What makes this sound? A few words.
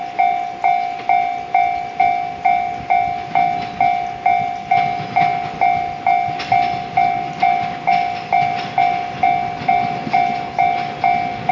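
train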